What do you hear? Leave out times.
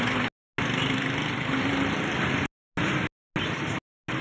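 Steady noise of street traffic with engines running.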